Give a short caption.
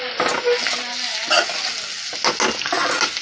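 A steel spoon stirring and scraping diced carrot and grated coconut in a metal kadai.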